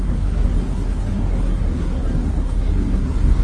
Troon, Camborne, Cornwall, UK - The Wind and the Gate
Windy dry day. A recording of the wind in hedgerows and passing through a gate. DPA4060 microphones, Sound Devices Mixpre-D and Tascam DR100.